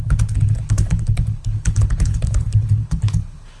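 Fast typing on a computer keyboard: a quick, uneven run of key clicks that dies away about half a second before the end.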